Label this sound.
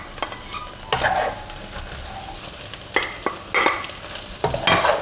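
spatula stirring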